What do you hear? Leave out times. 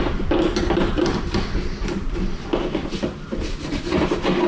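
Cloth rag scrubbing a gauge cluster's circuit board in rapid back-and-forth strokes, wiping it clean before its cracked solder joints are reheated.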